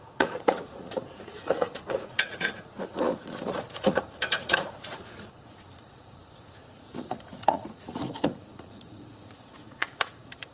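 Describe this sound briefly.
Hand tools and plastic engine parts being worked during reassembly: a ratchet wrench clicking in runs.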